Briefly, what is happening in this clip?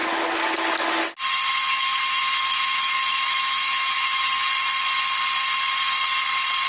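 A steady whirring hiss with a thin steady whine.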